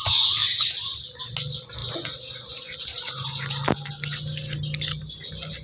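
A cat chewing raw chicken, with wet crunching and irregular clicks of teeth on meat and bone, one sharp crack about three and a half seconds in. A low steady drone sets in about one and a half seconds in.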